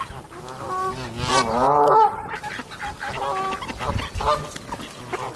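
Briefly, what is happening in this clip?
Flock of Canada geese honking repeatedly in overlapping bursts.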